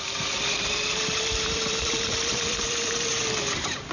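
Electric motor of a Redcat Gen7 Pro RC crawler whining at a steady pitch as it drives through wet mud, over a steady hiss of rain. The whine stops just before the end.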